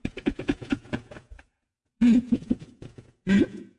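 A man coughing and clearing his throat. A quick run of short bursts comes in the first second and a half, then two louder coughs about two and three and a half seconds in.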